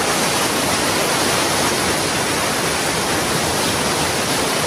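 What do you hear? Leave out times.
Water rushing through a breach in a beaver dam, loud and close.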